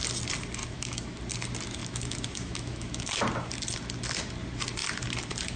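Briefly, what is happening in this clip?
Yu-Gi-Oh! booster pack's foil wrapper being torn open and crinkled.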